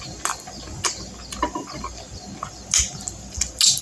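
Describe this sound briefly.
Close-up eating sounds from sauced chicken wings: irregular wet mouth smacks and clicks, about seven, as meat is bitten and sucked off the bone.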